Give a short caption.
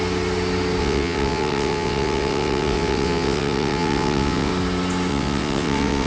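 Ride-on power trowel's engine running steadily as its twin rotors smooth the fresh concrete floor.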